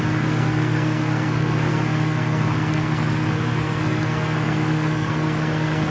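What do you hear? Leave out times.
Steady low mechanical hum from a fan or motor-like source, with a few faint ticks.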